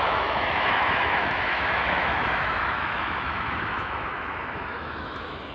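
Jet engines of an Airbus A321 airliner climbing out at take-off thrust, a loud steady roar that gradually fades as the plane moves away.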